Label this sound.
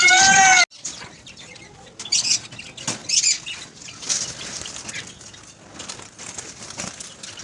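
Java sparrow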